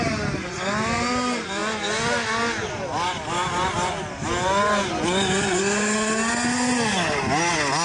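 Losi 5ive-T 1/5-scale RC truck's two-stroke petrol engine being driven hard, its pitch rising and falling again and again as the throttle is opened and closed through the corners.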